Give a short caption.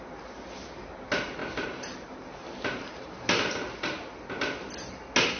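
Light clicks and clatters of a Ludo game.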